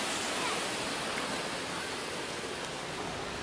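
Tsunami surge water rushing and churning through a marina channel, a steady rush of turbulent water.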